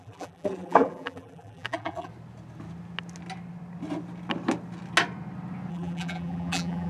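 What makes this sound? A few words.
hammer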